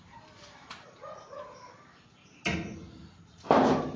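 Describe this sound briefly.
Irregular knocks, scrapes and thumps of a person shifting about on steel roof trusses.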